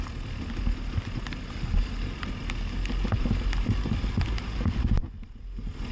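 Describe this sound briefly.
Husqvarna TX 300 two-stroke enduro bike running along a muddy trail, heard from a camera mounted on the bike, with rain and mud spattering and many sharp knocks on the camera housing.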